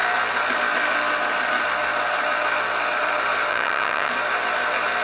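Electric citrus juicer running steadily as a lemon half is pressed down onto its spinning reamer.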